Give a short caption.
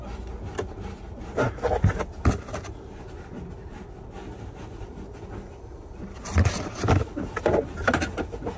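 Irregular small clicks, taps and scrapes of a small screwdriver and pliers working at the plastic clip of a car radio's quad-lock wiring connector in a cramped space behind the dash.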